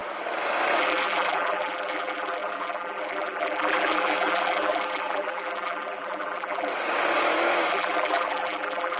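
Yamaha Remocon Vino 50cc scooter engine idling, revved up three times, with each rev lasting about a second and a half before it drops back to idle.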